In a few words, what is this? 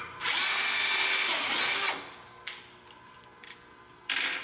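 cordless drill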